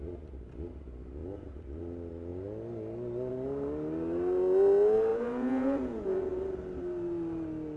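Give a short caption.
Kawasaki ZX-25R's 250 cc inline-four engine running at low revs.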